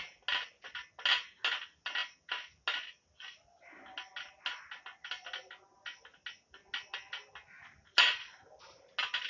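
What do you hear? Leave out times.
Light metallic clinks and taps of a hand tube bender and copper pipe being handled. It is an irregular run of quick clicks with a few louder knocks.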